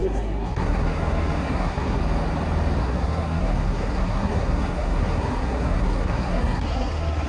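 Diesel train engine idling at a station platform: a steady low drone that sets in about half a second in.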